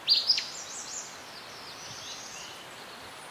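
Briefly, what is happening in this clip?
Birds chirping over a steady outdoor background hiss.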